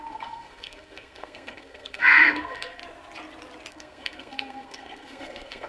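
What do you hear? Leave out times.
A flock of house crows.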